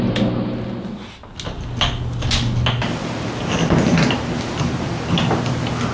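A steady appliance hum with several tones that fades out about a second in. Then come sharp, separate clicks, a few at a time, as the control knobs of an electric glass-top cooktop are turned.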